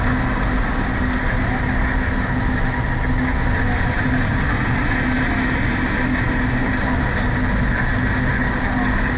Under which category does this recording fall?
Soundscapes > Nature